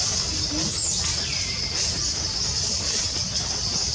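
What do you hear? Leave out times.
Steady high-pitched drone of forest insects, with a few short falling chirps and several sharp clicks scattered through it.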